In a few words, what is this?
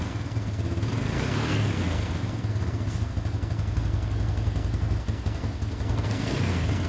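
ATV engine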